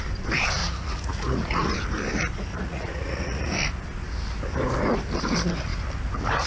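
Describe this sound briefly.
Two pugs growling in play while tugging on a rope toy, in short irregular bursts, over a steady low rumble.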